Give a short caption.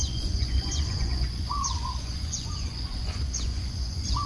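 Garden ambience: a steady high-pitched insect trill that pulses rapidly, with a few scattered bird chirps and calls over a low background rumble.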